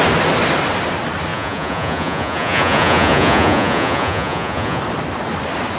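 Sea waves washing up on a sandy beach: a steady rushing surf noise that swells about three seconds in.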